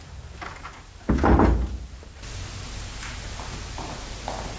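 A door shuts with a single heavy thud about one and a half seconds in, followed by a faint steady low hum.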